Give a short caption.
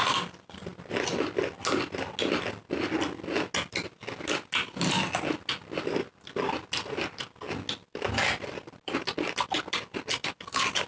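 Two people biting and chewing crisp Thai apple ber (jujube) fruits close to the microphone: a dense, unbroken run of crunches and chewing, the bites overlapping.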